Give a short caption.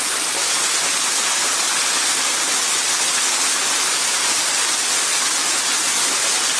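Waterfall cascading and splashing down a rock face: a steady, unbroken hiss of falling water, brightest in the high pitches.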